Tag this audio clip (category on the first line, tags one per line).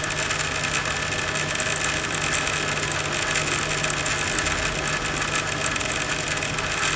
Sound effects > Objects / House appliances
heating
hydraulics
mechanics
mechanism
pipes
system
water